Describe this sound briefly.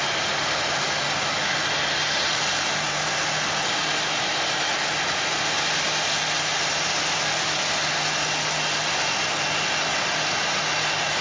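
Steady jet noise from a parked Airbus A319 airliner: a high whine over a constant rush.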